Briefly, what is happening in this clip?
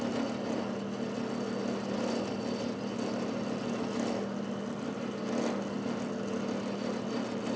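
Benchtop vertical milling machine running.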